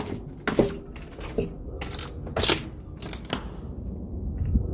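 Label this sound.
footsteps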